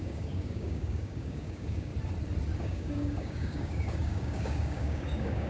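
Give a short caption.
Commuter train rolling slowly through a station yard.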